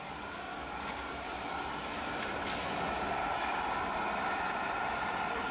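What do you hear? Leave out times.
Steady truck-engine sound from a radio-controlled MAN heavy-haulage tractor unit driving slowly with a loaded lowboy trailer, over the general din of the hall.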